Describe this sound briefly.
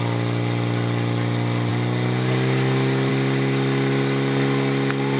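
Portable fire pump's engine running steadily at high speed, driving water through the hoses.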